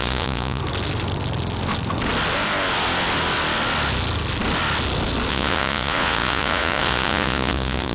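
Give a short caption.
ATV engine running loud under way, its pitch rising and falling again and again as the throttle is opened and eased off. It is picked up by a microphone mounted right by the wheel and suspension, so there is dense rumble and noise under the engine.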